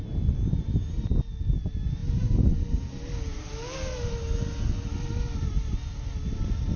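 E-flite Convergence model aircraft's electric motors and propellers whining steadily, the pitch swelling and rising about three and a half seconds in as it comes close. Heavy wind buffeting on the microphone rumbles underneath.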